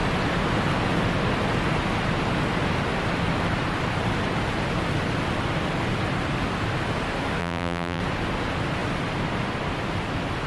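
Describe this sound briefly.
Steady rushing of falling water from a waterfall, slowly getting quieter.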